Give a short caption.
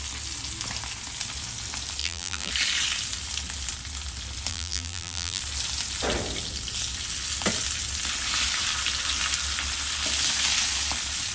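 Alfaham chicken pieces sizzling steadily in shallow oil in a flat iron pan.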